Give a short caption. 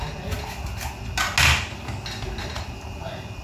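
Knife slicing cucumber on a chopping board: irregular sharp taps as the blade meets the board.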